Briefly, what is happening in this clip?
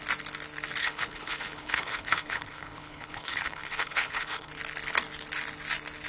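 A plastic 5x5x5 Rubik's cube being turned rapidly by hand: a dense clatter of clicks as its layers snap round, in runs with brief pauses between them.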